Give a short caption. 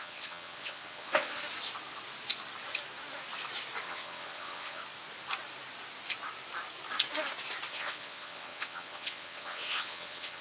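Chewing and sharp lip smacks of a man eating cooked buffalo leg meat with his hands, over a steady high-pitched insect drone.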